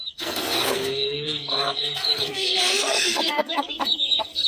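Agitated broody hen giving a low, drawn-out clucking call as she guards her chicks, with the chicks peeping high and fast around it. A rustling scuffle starts about half a second in.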